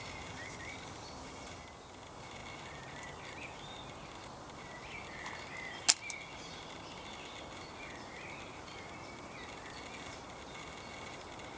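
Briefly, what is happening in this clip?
Outdoor woodland ambience with small birds singing and calling.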